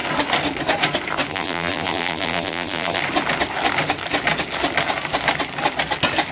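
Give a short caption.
Steam traction engine running with its flywheel spinning fast: a rapid, even mechanical clatter of the engine's motion.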